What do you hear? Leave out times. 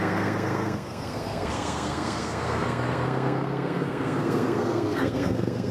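Scania V8 diesel trucks driving past one after another, each engine swelling as it nears and fading as it goes by.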